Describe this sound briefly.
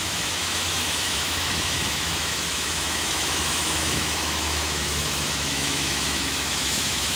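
Steady rumble and hiss of passing road traffic.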